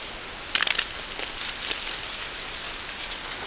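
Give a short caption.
Dried, reformed gym chalk crumbled and crushed between bare hands: a continuous gritty crumbling hiss full of small sharp crackles as chunks break apart, with louder bursts of crunching several times.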